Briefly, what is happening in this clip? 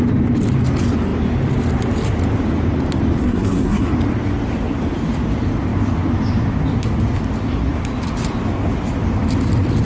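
Steady low background rumble with faint, scattered small snaps and leaf rustles as fingers pinch spent flowers and seed pods off an azalea shrub.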